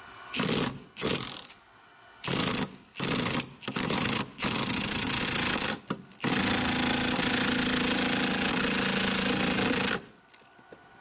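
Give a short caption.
Impact wrench hammering on a cab body mount bolt in bursts: a string of short bursts.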